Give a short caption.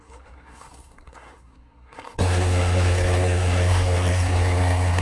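A diesel tow truck, a 12-valve Cummins, idling with a steady low hum.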